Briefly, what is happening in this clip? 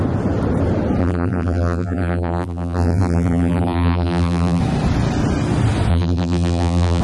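Busy city street traffic: a steady, loud rush of passing cars and a city bus.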